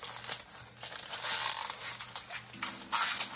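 Thin plastic produce bag crinkling as a banana is handled and pulled free of it, with two louder bursts of rustling, about halfway through and near the end.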